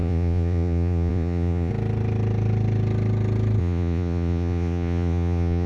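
Engine of a small motorized outrigger boat (bangka) running steadily under way, an even, unchanging drone.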